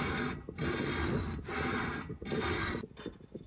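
Sliding metal cover plate over the flame window of a Toyotomi Moon Lighter round kerosene heater, moved back and forth by hand to check the flame: four scraping strokes of metal rubbing on metal.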